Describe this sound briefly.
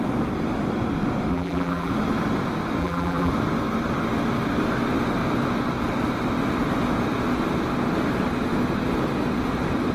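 KTM 390 Duke's single-cylinder engine running at a steady highway cruise, mixed with loud wind rush on the helmet-mounted microphone.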